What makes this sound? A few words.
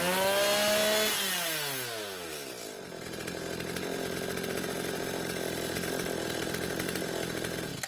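brush cutter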